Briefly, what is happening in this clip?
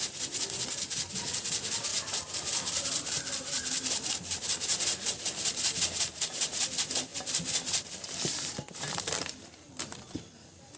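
Carom seeds trickling from a plastic bag onto leaves in a clay pot: a steady fine pattering hiss with some crinkling of the plastic.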